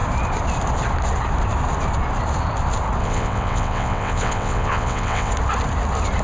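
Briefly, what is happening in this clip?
A Bernese Mountain Dog and an English Pointer play-fighting and chasing on grass, with short scuffs and clicks from their scuffling.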